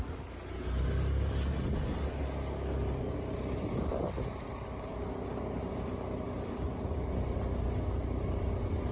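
Steady low rumble of a motor vehicle running, with wind noise on the microphone.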